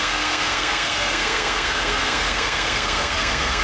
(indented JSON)
{
  "title": "Reading, UK - Gaswork Pipes Kennet Canalside",
  "date": "2017-04-04 15:43:00",
  "description": "I've walked past these pipes dozens of times and have enjoyed their singing, with the addition of the odd train and sounds from the birds and people on the canal itself. Sony M10 Rode VideoMicProX.",
  "latitude": "51.46",
  "longitude": "-0.95",
  "altitude": "39",
  "timezone": "Europe/London"
}